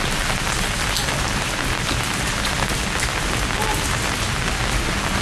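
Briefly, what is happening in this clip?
Steady rain falling, with scattered sharp drip ticks.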